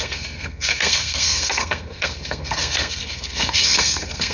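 Paper prop-money bills being handled and shuffled in the hands: crisp rustling with a few sharp paper snaps, the loudest about a second in.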